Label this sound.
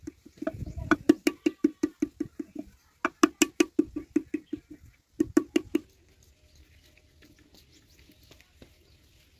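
pottery paddle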